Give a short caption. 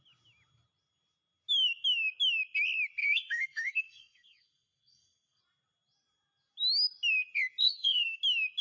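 Oriental magpie-robin singing.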